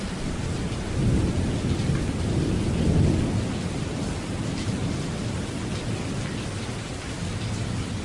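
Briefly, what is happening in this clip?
Thunderstorm.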